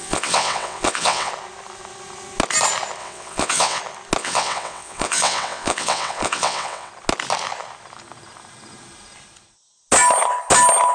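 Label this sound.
pistol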